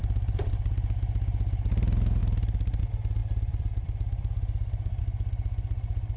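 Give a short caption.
2006 Ural Gear-Up's 750 cc air-cooled flat-twin engine idling steadily through a ModTopp aftermarket exhaust: a loud, deep, even exhaust note.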